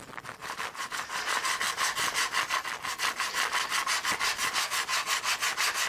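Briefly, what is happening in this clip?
Hand sanding a hardened filler wing fillet on a balsa model airplane with sandpaper.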